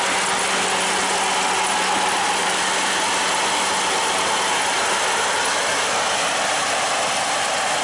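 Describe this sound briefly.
Kubota ARN460 head-feeding rice combine running while harvesting: its engine and threshing gear make a steady, loud drone with a constant whine on top. As the machine pulls away.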